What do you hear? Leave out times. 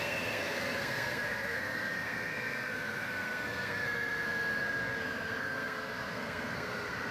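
Rolls-Royce/Snecma Olympus 593 turbojet from Concorde running on a test stand.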